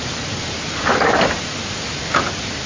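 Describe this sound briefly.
Bamboo poles and split bamboo strips being handled and worked by hand.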